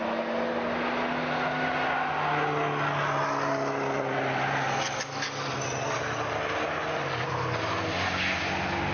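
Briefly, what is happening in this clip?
Cars and motorcycles on a race track passing at speed, several engines overlapping, their pitch rising and falling over and over.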